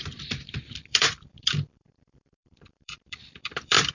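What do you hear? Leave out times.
Scattered sharp clicks and taps of small screws and plastic model parts being handled as a circuit board is screwed into a plastic hull.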